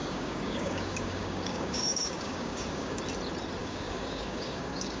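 Steady outdoor background hiss with scattered faint, short, high ticks, and one brief, louder ringing tick about two seconds in.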